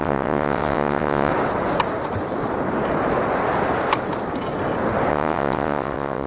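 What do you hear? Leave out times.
Wind buffeting the microphone: a steady rushing noise, with a few sharp clicks along the way.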